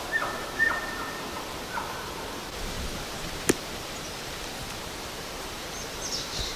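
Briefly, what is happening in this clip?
A run of about six short chirping animal calls, some falling in pitch and some held level, over faint forest ambience.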